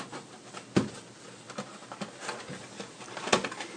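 Hands handling and opening a cardboard model box: faint rustling and scraping of cardboard, with a sharp tap or click about a second in and two more near the end.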